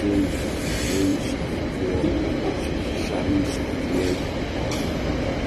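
Freight train of container wagons passing at close range: a steady rumble of wheels on rail, broken by irregular sharp clicks.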